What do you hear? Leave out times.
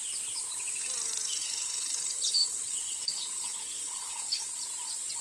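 Outdoor evening chorus of a steady high insect trill with scattered bird calls.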